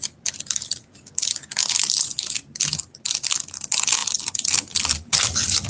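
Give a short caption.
Typing on a computer keyboard: an irregular run of clicking keystrokes, some in quick flurries, heard over the video-call audio.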